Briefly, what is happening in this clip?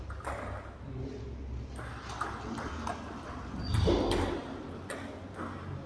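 Table tennis ball knocking off bats and the table in a rally.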